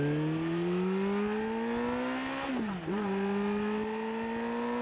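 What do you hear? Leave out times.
Suzuki GSR 600 motorcycle's inline-four engine, restricted to 25 kW, idling steadily.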